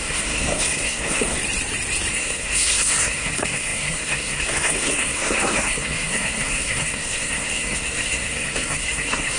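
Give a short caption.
Light rain pattering on a creek's surface and the bankside plants, over a steady chorus of insects.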